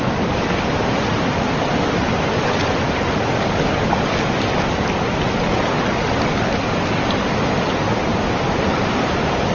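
Fast mountain river rushing over rocks and rapids, a steady even rush of water, with a few faint light clicks over it.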